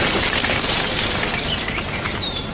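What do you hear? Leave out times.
Bicycles rolling away along a dirt path, their tyre noise slowly fading, with birds chirping now and then.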